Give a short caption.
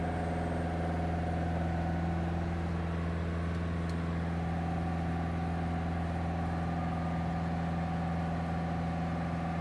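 Light touring aircraft's engine and propeller droning steadily, heard from inside the cabin.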